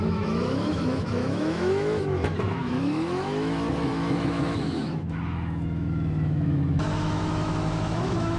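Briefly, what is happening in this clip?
A car being drifted, its engine revving up and dropping again and again as it slides sideways, with tyres squealing.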